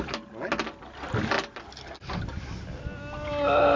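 Irregular clicks and knocks from a heavy fishing rod and reel being worked against a big fish, over a low rumble. Near the end comes a man's long, strained wordless voice that falls in pitch.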